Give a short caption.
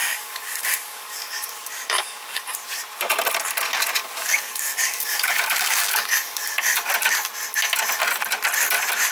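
Hands working a threaded PVC fitting loose from a leaking copper pipe joint: irregular clicks, knocks and rubbing scrapes of plastic and metal being gripped and turned, with louder bunches of clicks scattered throughout.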